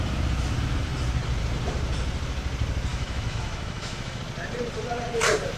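Bajaj Pulsar N160's single-cylinder engine running at low revs as the motorcycle rolls along slowly, a steady low thrum.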